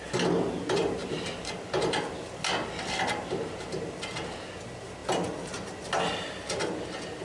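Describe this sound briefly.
Scattered metal clicks and short scrapes of hand tools working on a sheet-metal housing, with a few louder knocks at irregular moments, as a fastener is worked that does not want to turn.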